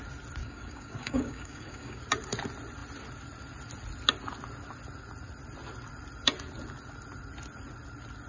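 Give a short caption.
Pot of beef bone soup bubbling on the stove, with a ladle stirring it and several sharp clinks of the ladle against the pot.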